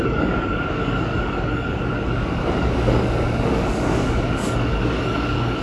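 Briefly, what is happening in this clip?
R179 subway train pulling out of the station and rolling past, a steady loud rumble of wheels on rail with a constant high tone over it.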